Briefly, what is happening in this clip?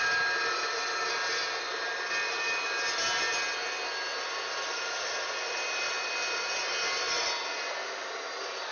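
Cold saw cutting through steel angle iron: a loud, steady high whine with harsh grinding while the blade is in the metal.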